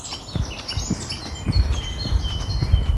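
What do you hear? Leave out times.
Many small songbirds chirping and singing all through, with low rumbling swells underneath.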